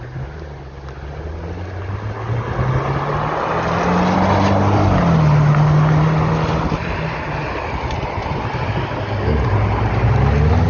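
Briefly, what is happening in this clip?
Ferrari 488 twin-turbo V8 engines pulling past one after another at low speed. The revs rise and fall several times through the gear changes.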